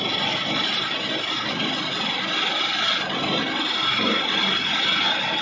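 Electric flour mill driven by an induction motor, running and grinding dried red chillies: a loud, steady grinding rasp with a constant high whine over it.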